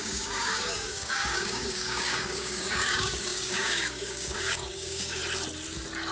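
Milk squirting from a cow's teats into a metal pail during hand milking. The hissing squirts come in a steady rhythm, about one every two-thirds of a second, as the milker's hands take turns.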